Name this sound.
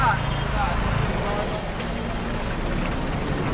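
motorcycle engine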